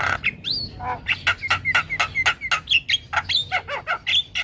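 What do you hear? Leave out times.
Male Javan myna singing: a rapid, jumbled run of sharp clicks, harsh squawks and short whistles that glide up and down.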